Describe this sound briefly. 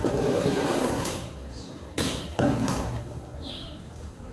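Cooking utensils knocking and clattering against pots, a dozen or so sharp irregular knocks, with short high chirps between them.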